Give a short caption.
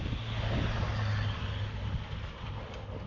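1993 first-generation Ford Explorer, with its V6, driving along a rough road.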